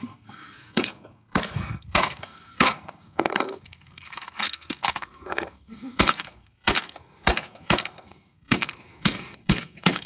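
A long metal bar striking the broken pieces of an Asus Transformer Book laptop-tablet on asphalt: a run of sharp hits, roughly two a second and quicker near the end, with some crunching between blows.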